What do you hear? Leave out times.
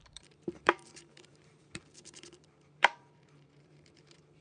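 Sharp metal clicks and clinks of a socket wrench undoing the retaining bolts on a pit bike engine's drive sprocket.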